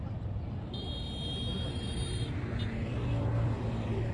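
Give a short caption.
Steady rumble of road traffic.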